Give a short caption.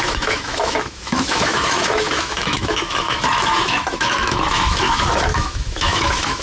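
Thin plastic bag crinkling while empty aluminium drink cans clink and rattle against each other as gloved hands rummage through a heap of cans and bottles.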